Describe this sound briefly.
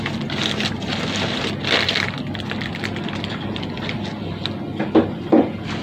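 Paper burger wrapper crinkling as it is handled and peeled back while a burger is bitten and eaten.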